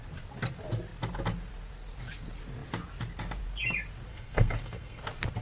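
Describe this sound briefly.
Small birds chirping faintly outside: a few short clusters of quick chirps.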